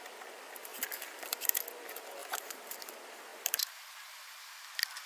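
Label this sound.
handling noise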